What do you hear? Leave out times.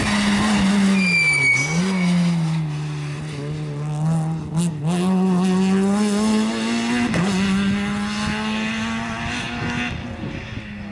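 Rally car engines at high revs. A Citroën rally car passes at full throttle, its engine note dropping briefly at each lift or gear change and climbing again. After a short cut, a Peugeot 205 rally car accelerates up through the gears and changes gear as it passes.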